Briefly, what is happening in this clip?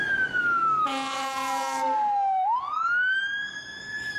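Fire truck's mechanical Q siren wound up again and again, each time rising quickly to a high wail and falling slowly, in a steady repeating cycle.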